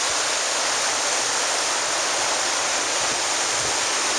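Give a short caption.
Waterfall: white water rushing steadily over rock ledges into a creek.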